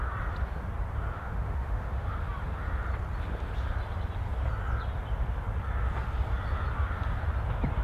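Crows cawing, a run of repeated harsh calls, over a steady low rumble.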